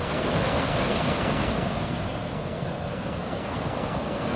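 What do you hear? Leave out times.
Small Baltic Sea waves breaking and washing up a sandy shore.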